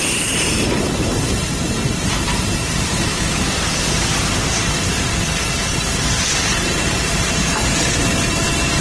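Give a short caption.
Heavy machinery running steadily as a Superior 48-inch Razertail truck unloader takes asphalt millings dumped from a bottom-dump semi-trailer.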